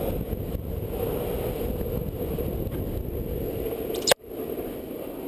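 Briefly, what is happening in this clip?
Downhill longboard's urethane wheels rolling fast on asphalt, a steady rushing roar heard from a board-mounted camera.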